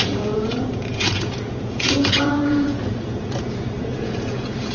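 Kitchen knife knocking on a plastic cutting board while shredding cabbage: a few separate sharp strikes, the loudest at the start and about two seconds in.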